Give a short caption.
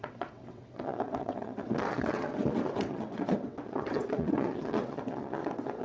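A cat pawing at a Bergan Turbo Scratcher, a plastic ball-in-track toy with a cardboard scratch pad. A few light knocks come first.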